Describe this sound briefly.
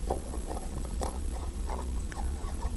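Small metal clicks and taps as M6 flathead screws and a screwdriver are handled and a screw is started into the stainless steel flange's threaded hole.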